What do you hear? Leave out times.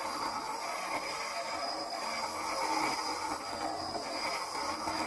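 Homemade power tool driven by an old washing-machine motor, running steadily while working material with a rough, abrasive scraping over a constant high whine. The sound starts and cuts off abruptly.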